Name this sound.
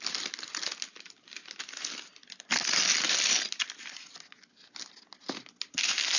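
plastic bag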